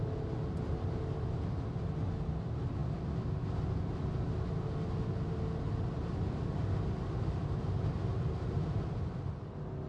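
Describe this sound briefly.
Cabin noise inside a BMW X6 xDrive40d cruising at autobahn speed: a steady roar of wind and tyres with a low drone underneath.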